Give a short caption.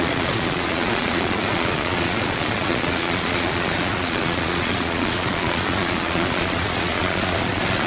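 Loud, steady, even noise of poultry processing line machinery: overhead shackle conveyors and rotary processing machines, running without pause.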